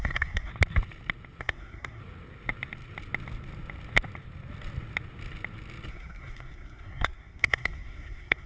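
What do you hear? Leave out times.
Mountain bike ridden fast down a dirt trail: tyres rolling over hardpack and loose gravel under a steady low rumble, with irregular rattles and sharp knocks from the bike over bumps, bunching into clattering clusters on rougher sections.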